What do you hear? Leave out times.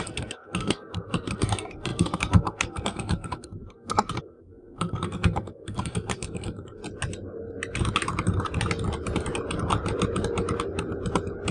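Typing on a computer keyboard: quick runs of keystrokes with short pauses between words.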